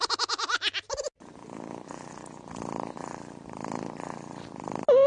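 Domestic cat purring, a low rumble that swells and fades with each breath. It is preceded by a brief run of rapid pulsing grunts, and near the end a loud, steady, drawn-out pitched call begins.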